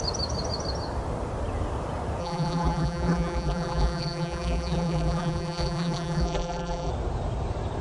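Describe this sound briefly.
Open-field ambience: a steady low rumble of wind noise with small songbirds singing in the background, a short rapid trill of high notes repeated several times.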